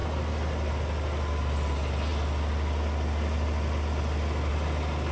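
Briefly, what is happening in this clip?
LiuGong B160C crawler bulldozer's diesel engine running steadily under load as the machine pushes soil with its blade: a loud, even, low hum with mechanical noise over it.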